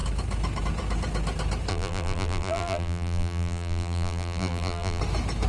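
Excavator diesel engine running with a fast, even clatter over a steady low rumble; the rumble gets louder just before the end.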